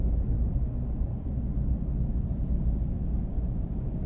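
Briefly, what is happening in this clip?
Steady low drone inside the cab of a 2019 Ram 2500 pickup, from its 6.7-litre Cummins inline-six turbodiesel and tyres on a wet highway, while towing a loaded gooseneck trailer.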